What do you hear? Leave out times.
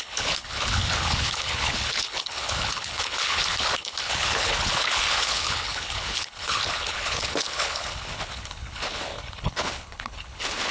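Dry dead wood cracking and crackling in irregular short snaps, with boots crunching in snow, as a dead tree is wrestled down by hand.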